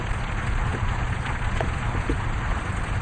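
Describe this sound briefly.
Steady rain falling, with scattered sharper ticks of individual drops.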